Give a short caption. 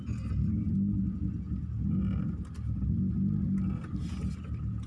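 Car driven slowly into a parking space, heard from inside the cabin.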